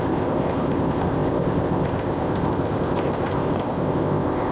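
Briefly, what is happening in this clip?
Car cruising on a paved road, heard from inside the cabin: steady engine and tyre noise with a constant low drone.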